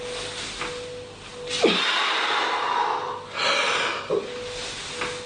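A man breathing hard under exertion, a forceful breath out and in every couple of seconds through a set of double-kettlebell front squats.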